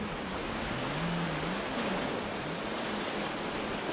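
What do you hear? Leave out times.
Waves and churning surf rushing through an inlet, with wind buffeting the microphone.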